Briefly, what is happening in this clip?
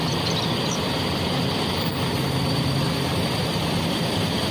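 A MAN coach bus's diesel engine idling steadily, under general street noise.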